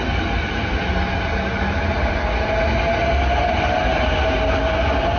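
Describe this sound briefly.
JR East E233-series electric commuter train pulling out of the station and gathering speed. Its motor whine rises steadily in pitch over a low rolling rumble that grows louder as the cars pass.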